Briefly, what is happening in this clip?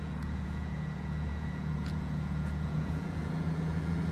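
Class 158 diesel multiple unit running into the platform, its underfloor diesel engines droning steadily and growing louder as it draws near.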